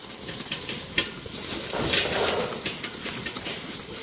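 A herd of goats walking out of a pen, with scattered hoof taps and rustling over dry ground and grass.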